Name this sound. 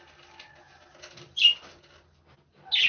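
budgie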